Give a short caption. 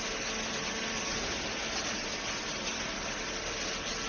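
Hydraulic baler machinery running steadily: a continuous mechanical noise with a steady low hum underneath.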